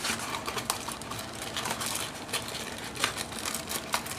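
Hands handling a cardboard accessory box and its packaging: rustling with several sharp clicks and taps scattered through.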